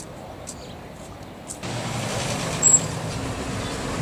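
A motor vehicle's engine running close by, over steady outdoor noise; it gets louder about halfway through and stays steady.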